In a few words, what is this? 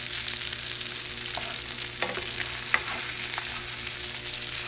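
frying fish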